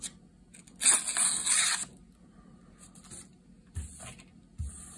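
Thin paper being sliced by a razor-sharp S30V steel knife blade, a dry rasp lasting about a second, as a sharpness test. Two light thumps follow near the end.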